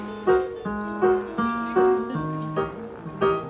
Wipperfürth, Marktplatz - teenage jazz band probe / rehearsal